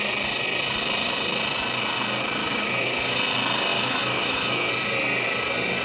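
Electric right-angle polisher running steadily at low speed with a porous paint-stripping disc. The motor gives a steady whine over the scrubbing of the disc as it strips paint and primer off a steel car door panel to bare metal.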